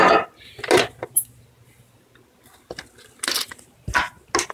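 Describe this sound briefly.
Scattered clicks and knocks.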